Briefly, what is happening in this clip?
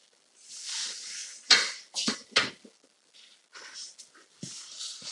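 Irregular taps, knocks and scratchy scrapes of a four-foot level and a pencil being worked against a wall while a level line is marked, with a few longer rasping scrapes.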